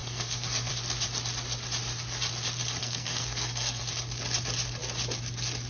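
Soft, dense rustling with small clicks as a hand rummages among rune tiles to draw one, over a steady low hum.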